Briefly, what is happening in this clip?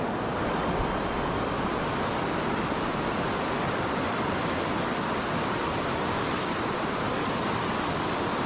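Loud, steady rush of river rapids: shallow water pouring fast over rock ledges, close to the water.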